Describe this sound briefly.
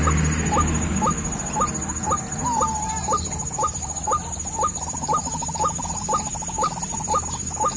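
White-breasted waterhen calling.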